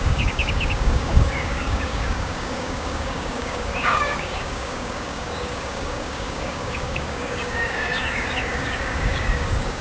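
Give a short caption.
Honeybees buzzing steadily around a hive, with scattered short bird chirps.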